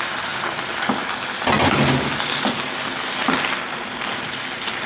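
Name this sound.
frying pan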